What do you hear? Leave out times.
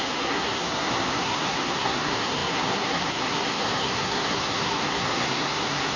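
Several waterfalls pouring over rock cascades into pools: a steady, unbroken rush of falling water.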